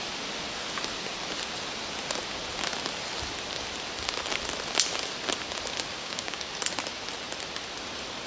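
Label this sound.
sticks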